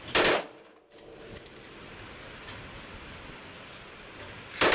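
AR-15 in 5.56 with a Slide Fire bump-fire stock, firing two short bursts of rapid shots about four and a half seconds apart. Wind noise on the microphone runs between the bursts.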